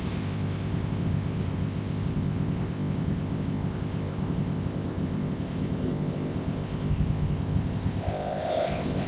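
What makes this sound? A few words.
jet engine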